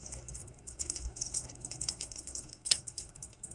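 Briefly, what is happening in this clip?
Strips of lemon peel dry-roasting in a hot nonstick pan and stirred with a wooden spatula.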